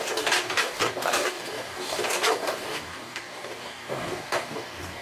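Rustling and crinkling of packaging as cables and small parts are taken out of a box, busiest in the first three seconds, then a few lighter clicks and knocks.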